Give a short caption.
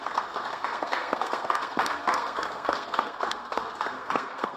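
Audience applauding: a dense mass of hand claps that starts suddenly a moment in and holds steady.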